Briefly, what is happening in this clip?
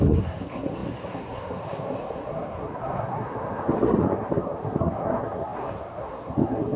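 Wind buffeting the microphone over the low rumble and water churn of a glacier's ice front breaking and collapsing into a lake.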